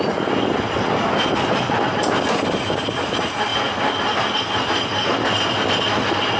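Open-top electric tram running on rails: a steady rumble full of wheel clicks over the track, with a thin high whine throughout.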